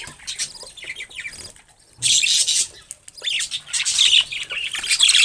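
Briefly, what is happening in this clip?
A group of budgerigars chirping and chattering: a busy, high-pitched warble in long bursts, with a few short lulls along the way.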